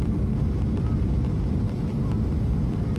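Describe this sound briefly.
Steady, loud, low-pitched engine and airflow noise inside the cabin of a Boeing 737-300 with CFM56 turbofans on final approach.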